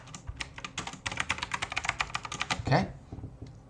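Fast typing on a computer keyboard: a quick run of keystrokes that stops about three quarters of the way through.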